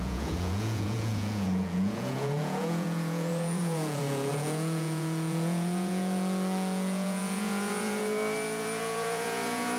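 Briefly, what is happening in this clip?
Turbocharged Honda K24A2 four-cylinder race engine running under load on a hub dyno.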